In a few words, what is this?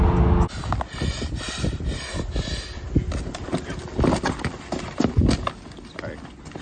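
footsteps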